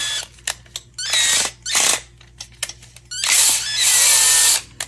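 Cordless drill/driver running in short bursts, the longest about a second long near the end, with a squeaky whine.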